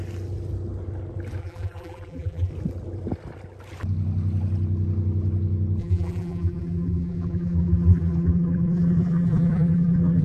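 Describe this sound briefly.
A boat motor runs steadily at an even, low pitch with a fast regular pulse.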